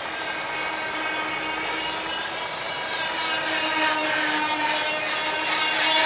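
Motor of a small radio-controlled model of an Avro Vulcan delta-wing bomber, whining steadily in flight, its pitch shifting up and down with the throttle and the turns. It grows loudest near the end as the model passes close.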